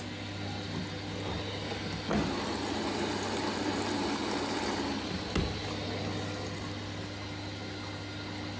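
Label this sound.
washing machine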